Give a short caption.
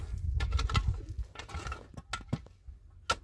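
Scattered sharp clicks and knocks of small objects being handled.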